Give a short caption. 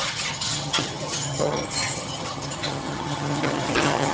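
Clinks and knocks of metal trays and utensils being handled.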